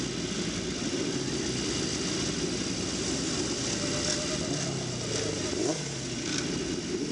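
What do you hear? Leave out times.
Grid of classic racing motorcycles idling and being revved, led by the onboard Harris Yamaha's own engine.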